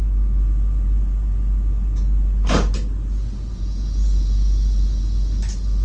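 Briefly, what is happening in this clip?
Steady low rumble and hum inside a standing VIRM double-deck train's cab.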